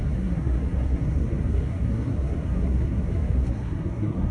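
Steady low rumble inside a stopped car, its engine running.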